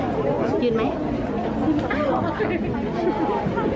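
Several people talking at once: overlapping chatter.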